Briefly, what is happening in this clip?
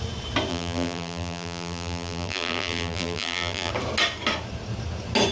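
Metal slotted spatula clinking and scraping against the kadai and the steel stovetop.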